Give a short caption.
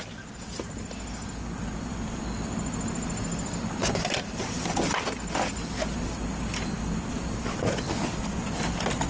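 Scattered knocks and bangs from a dumpster's plastic lid and the cardboard boxes inside being handled.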